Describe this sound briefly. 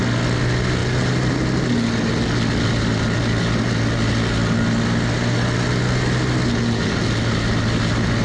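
A champ kart's Animal-class single-cylinder racing engine running hard at race pace.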